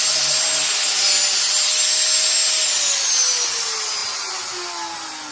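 Electric grinder cutting steel with a steady whine and hiss, then released about three seconds in, its whine falling in pitch as the disc spins down.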